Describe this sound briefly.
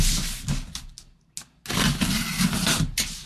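Packing tape along the seam of a cardboard box being slit and pulled open by hand. There is a short scrape.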